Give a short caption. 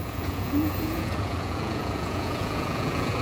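Steady city road traffic.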